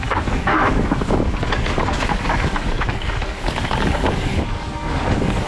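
Heavy wind buffeting the microphone of an action camera: a dense, steady low rumble with short louder bursts about half a second in and near the end.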